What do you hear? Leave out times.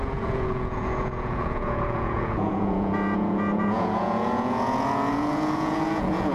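BMW E36 M3 straight-six engine under full throttle, heard inside the cabin through its aftermarket intake and X-pipe exhaust.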